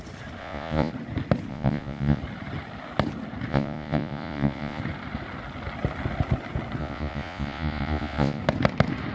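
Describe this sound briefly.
Fireworks display.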